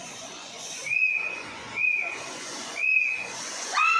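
Three short high whistles about a second apart, over the steady hiss of a water spray jet and a rushing river.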